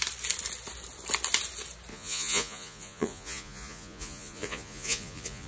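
Bubble wrap packaging being cut open with scissors and pulled apart: a run of sharp snips and short bursts of plastic crinkling and tearing.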